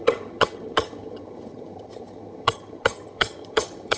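Hatchet chopping into a stick of wood: a run of sharp chops at about three a second, a pause, then a second run of five chops.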